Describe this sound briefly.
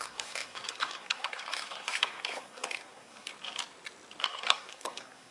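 Dogs eating dry kibble from bowls: rapid, irregular crunching and clicking of chewing, busier in some stretches and quieter in others.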